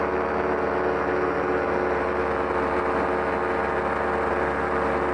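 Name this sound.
paramotor engine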